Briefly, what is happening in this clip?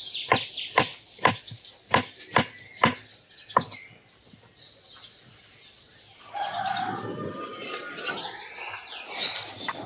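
Kitchen knife cutting vegetables on a wooden cutting board.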